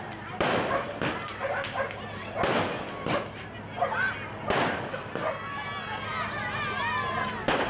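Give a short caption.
Aerial fireworks bursting overhead.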